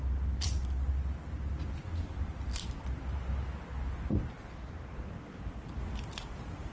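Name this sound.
hammering metal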